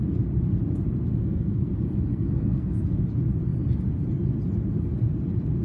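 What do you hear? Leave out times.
Steady low drone inside the cabin of a Boeing 737-800 in flight: the CFM56-7B engines and the airflow over the fuselage, heard from a window seat over the wing. It holds even throughout.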